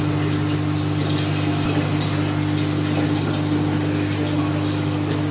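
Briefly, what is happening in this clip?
Aquarium air stone bubbling, a steady fizz of bursting bubbles over a steady low hum.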